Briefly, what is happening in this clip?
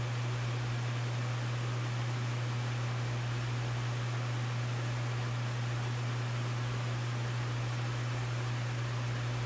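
A steady low hum with an even hiss over it, unchanging throughout.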